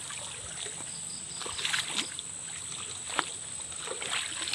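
Shallow creek water sloshing and splashing as someone wades through it, with a few sharper splashes about two seconds in, at three and a half seconds, and near the end. A steady high-pitched whine runs underneath.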